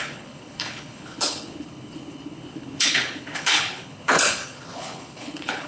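Handling noise of hard plastic and metal parts: a string of light clicks and knocks, a few of them louder in the middle, as the circuit board and its black plastic housing are picked up and set down on a workbench.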